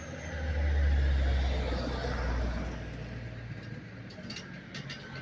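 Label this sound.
vehicle engine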